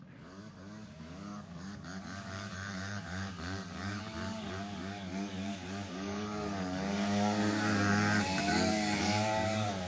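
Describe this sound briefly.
Engines of two small youth quads (pit-bike-sized ATVs) revving up and down as they ride laps around the yard.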